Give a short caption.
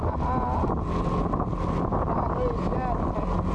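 Motorcycle on the move: the engine runs steadily under wind buffeting the handlebar-mounted microphone, with road noise from the wet surface.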